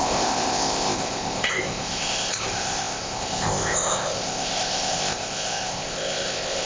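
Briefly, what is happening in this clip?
TIG welding arc on a steel-to-stainless steel tube joint, hissing and buzzing steadily.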